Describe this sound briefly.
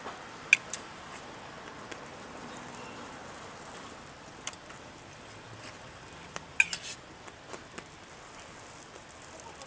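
Hotteok frying in oil on a flat steel griddle, a steady sizzle, with sharp metallic clicks and scrapes now and then as a steel hotteok press and spatula strike and slide on the griddle.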